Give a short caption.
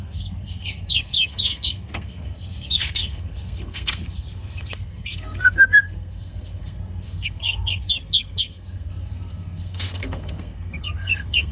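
Newly hatched ducklings peeping in quick high-pitched runs, one run after another, over a steady low rumble.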